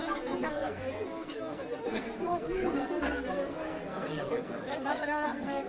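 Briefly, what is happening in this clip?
Several people talking at once: overlapping conversation and chatter among a small group.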